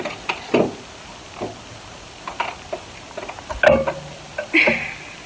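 Scattered light clicks and rustles from hands working natural hair and a hair band, with one sharper knock about three and a half seconds in.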